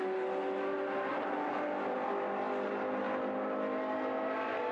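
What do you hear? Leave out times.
Ferrari 458 Challenge race car's 4.5-litre naturally aspirated V8 on track.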